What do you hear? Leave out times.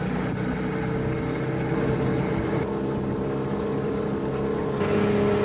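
Outboard motor running at a steady speed, driving a small johnboat along.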